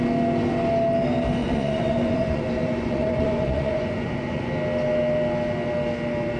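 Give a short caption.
Seoul Line 1 electric subway train heard from inside the car as it brakes into a station: the motor whine falls slowly in pitch as the train slows, over steady wheel and rail noise.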